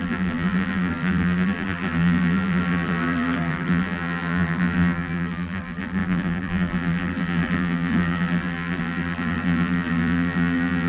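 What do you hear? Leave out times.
Off-road racing buggy's engine, heard close up from a camera mounted on the buggy, running hard with the revs rising and falling as the throttle and gears change over the dirt track.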